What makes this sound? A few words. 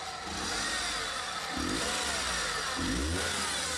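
car engine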